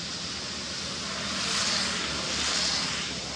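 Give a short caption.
Continuous engine drone with a low steady hum, swelling and fading several times, with a rushing hiss at each swell.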